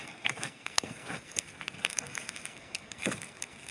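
Wood fire crackling in an open-topped steel drum while a stick stirs and lifts the burning wood, giving irregular sharp pops and clicks. This is the stage of a biochar burn where the unburned pieces are brought up to the top.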